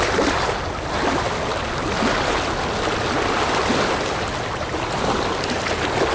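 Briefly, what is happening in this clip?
Steady flowing-water noise like a stream.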